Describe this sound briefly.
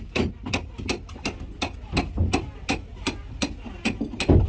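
Hand tools knocking on the wooden hull of a fishing boat under repair.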